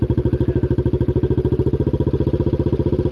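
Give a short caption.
A small engine running steadily after a brief gap, its firing pulses rapid and even.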